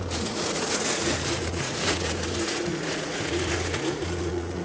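Tilt-head stand mixer running, its beater working thick choux pastry dough in a steel bowl as eggs are beaten in one at a time. A steady motor sound with a low hum that swells and drops about once a second, and a grainy churning of the dough that eases off near the end.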